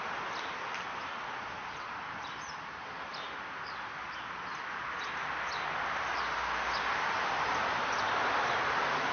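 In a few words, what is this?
birds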